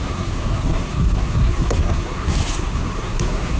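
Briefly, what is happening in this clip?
Cardboard and paperboard packaging handled by hand.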